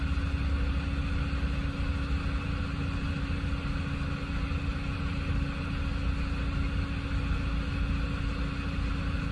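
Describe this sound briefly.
Vehicle engines idling in a line of traffic held at a railroad crossing.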